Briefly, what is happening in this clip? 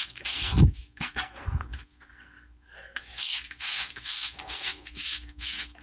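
Trigger spray bottle squeezed rapidly, misting water onto plant leaves.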